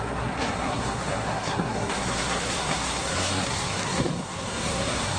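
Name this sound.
boat engine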